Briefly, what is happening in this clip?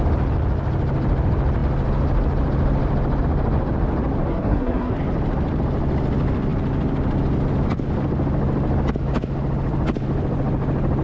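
Helicopter engine and rotor running with a steady drone.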